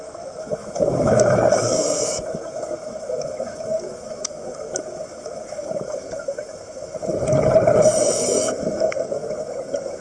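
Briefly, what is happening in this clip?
Scuba diver breathing through a regulator underwater.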